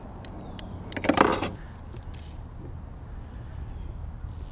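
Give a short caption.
Fishing gear being handled in a plastic kayak: scattered light clicks and knocks.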